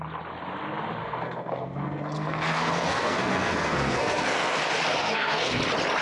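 An off-road vehicle's engine running as it pushes into a water hole, then a loud rush of splashing water from about two and a half seconds in as the tyres throw water.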